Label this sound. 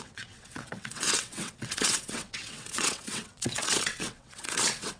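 slime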